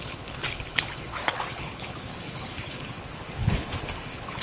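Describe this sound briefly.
Wet water weeds and nylon netting being handled by hand, with scattered small clicks and rustles and a faint trickle of water.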